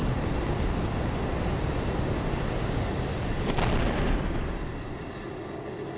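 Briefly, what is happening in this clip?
Space Shuttle rocket exhaust during ascent: a loud, steady, deep rumble.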